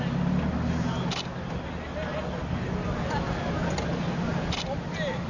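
A vehicle engine idling as a steady low hum, with indistinct voices around it and a few sharp clicks, one about one and a half seconds in and two close together near the end.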